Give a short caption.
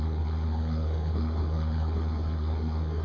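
Single-engine light aircraft's piston engine and propeller droning steadily, heard inside the cabin during the takeoff roll and climb-out.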